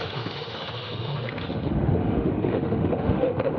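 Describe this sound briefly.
Water rushing and slapping along the hulls of a small sailing catamaran under way, with wind buffeting the microphone and many short knocks and slaps throughout.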